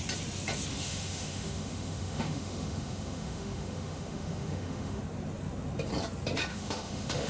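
Ginger pork and onions sizzling in a hot pan while a metal ladle scrapes and clinks against it, scooping the meat out. Clatter comes in a cluster near the start and again over the last few seconds, over a steady hiss and a low hum.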